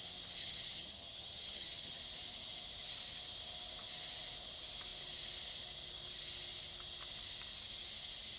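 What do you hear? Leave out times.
Chorus of night insects such as crickets: a steady high-pitched trill with a lower, evenly pulsing chirping over it.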